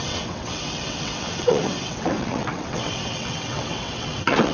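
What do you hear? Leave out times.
Compressed air hissing through an air-hose inflator chuck into a scooter's front tire after a new valve stem is fitted.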